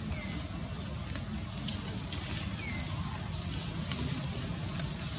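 Outdoor ambience: a steady low rumble with short, high chirping calls, some rising and some falling, several times over a few seconds, and a few faint clicks.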